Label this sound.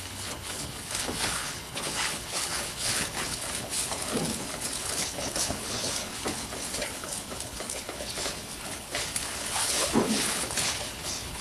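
dog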